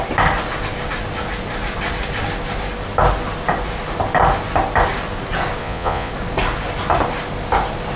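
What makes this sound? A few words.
spatula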